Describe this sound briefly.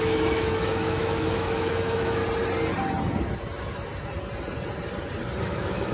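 Tractor's diesel engine running at road speed, heard from on board with wind and road noise. The sound is steady.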